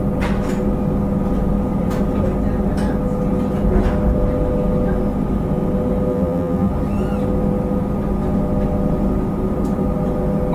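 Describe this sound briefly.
Abukuma Express 8100 series AC electric train standing still, its onboard electrical equipment giving a steady hum with several held tones over a low rumble.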